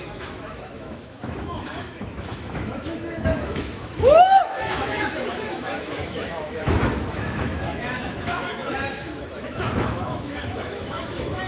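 Spectators' voices and shouts echoing in a large hall, with one loud yell about four seconds in. Occasional sharp smacks of kicks and punches landing in the ring come through under the voices.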